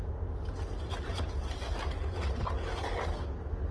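Small plastic tubestock pots and seedling foliage being handled: faint rustling and light clicks through the middle, with one sharper click a bit under three seconds in, over a low steady rumble.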